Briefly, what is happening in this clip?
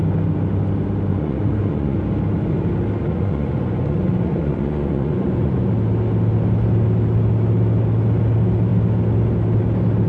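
12-valve Cummins 5.9-litre inline-six diesel running under load as the truck drives in gear after a shift, heard from inside the cab.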